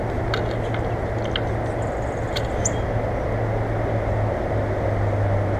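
Steady low outdoor rumble and hiss with a low droning hum, and a few faint, short high chirps and ticks in the first three seconds, typical of small birds near a feeder.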